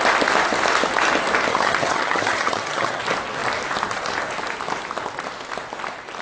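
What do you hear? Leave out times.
Audience applauding, many hands clapping at once.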